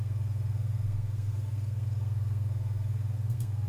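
Steady low hum with a faint click about three and a half seconds in.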